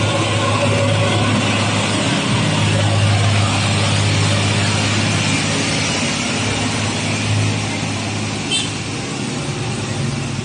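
Hino 500 tanker truck's diesel engine pulling steadily as the truck drives past, a low drone that eases slightly near the end. A brief high chirp sounds near the end.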